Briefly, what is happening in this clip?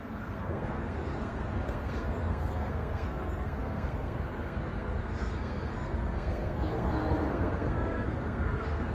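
Steady outdoor background noise with a few faint, short bird calls.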